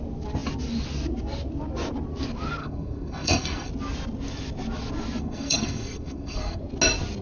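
Metal spoon stirring a soft mash of sweet potato and chopped vegetables in a glass bowl, with four sharp ringing clinks of the spoon striking the glass, the loudest about three seconds in.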